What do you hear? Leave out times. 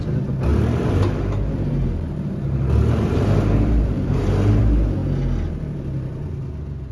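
Sonalika tractor's diesel engine running, its speed rising and falling a few times.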